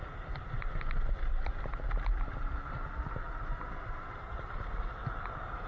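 Electric scooter riding at speed: wind buffeting the microphone and tyre rumble on the asphalt, with a steady high whine and scattered rattling clicks, a little louder about half a second in.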